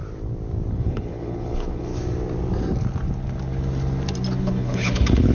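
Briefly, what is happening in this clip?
Honda Varadero 125's small V-twin engine idling.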